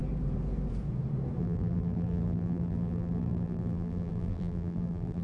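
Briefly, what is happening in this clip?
Mercedes-Benz O 530 G Citaro articulated bus under way, heard from on board: the diesel engine and Voith automatic gearbox give a steady, loud hum.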